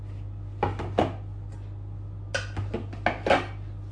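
Kitchenware being handled: a mixing bowl and bakeware knocking and clattering on the counter, with two short knocks a little after half a second in and a quick cluster of four more in the second half.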